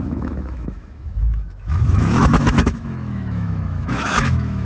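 Audi RS7 Performance's twin-turbo V8 running low, then revving hard about two seconds in with a rapid run of crackles, and running on at steadier revs with another short loud burst near the end.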